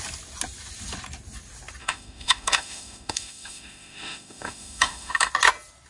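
Small sharp clicks and taps of plastic and metal as a Handspring Visor Neo PDA's battery door is opened and AAA batteries are handled and pressed into its compartment. The clicks are scattered at first, with a louder cluster near the end as a battery goes in.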